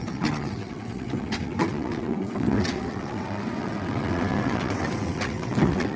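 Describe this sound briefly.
Peterbilt 320 automated side-loader garbage truck with a natural-gas engine running, its hydraulic arm whining as it grips, lifts and dumps wheeled trash carts. Repeated bangs and thuds come as the carts knock against the hopper and are set back down on the street.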